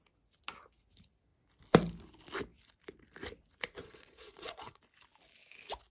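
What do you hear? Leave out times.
Clear glossy slime full of small foam beads being squeezed and stretched by hand, with dense crackling and popping.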